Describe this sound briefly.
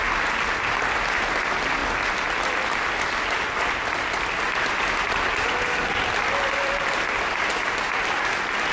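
Audience applauding, a dense steady clapping that holds at an even level throughout.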